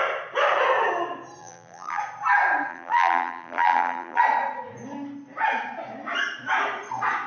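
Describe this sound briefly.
Caged dogs barking and yelping.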